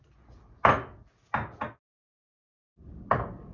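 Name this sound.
kitchenware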